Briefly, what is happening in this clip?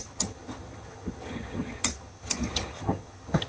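Sharp metallic clicks and clinks, each with a brief high ring, as the steel parts of a small Emco rotary table are handled.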